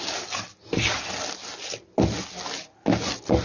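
Hands kneading a soft wheat-flour dough in a clay bowl: dough squishing and rubbing against the bowl, with three dull thumps in the second half as it is pressed down.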